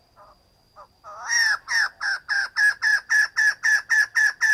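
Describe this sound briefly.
Female white-crested laughingthrush calling: short bursts of repeated notes.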